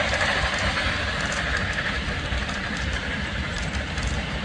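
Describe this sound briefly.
Model Milwaukee Road Hiawatha passenger train rolling past on the layout track.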